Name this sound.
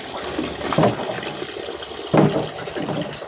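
running water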